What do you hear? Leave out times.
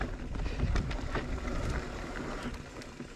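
Mondraker Crafty Carbon R electric mountain bike ridden along a dirt trail: continuous tyre rumble and rattling of the bike, with wind buffeting the microphone and a few passing surges of hiss.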